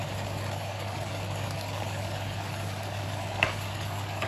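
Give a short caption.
Violet blewit mushrooms frying in their own juice in a pan over high heat: a steady bubbling sizzle over a low hum, as the liquid boils off.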